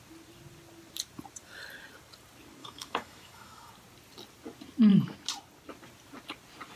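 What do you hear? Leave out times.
Close chewing and wet mouth sounds of someone eating soft crab meat dipped in seafood-boil sauce, with many small smacks and clicks.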